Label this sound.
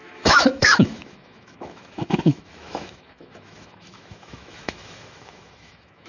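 cough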